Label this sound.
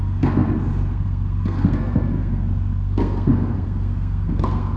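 tennis ball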